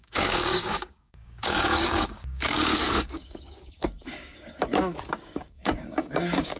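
A cordless power driver runs three times, each for under a second, backing out the 8 mm bolts that hold the airbag restraint control module. About halfway through come sharp plastic clicks and rustling as the module's wiring connectors are worked loose.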